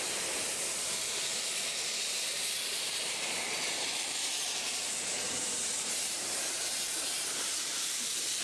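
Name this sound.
steam locomotive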